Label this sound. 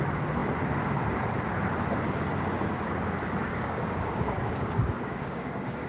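road traffic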